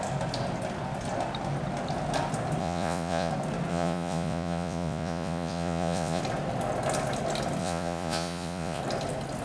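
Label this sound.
running water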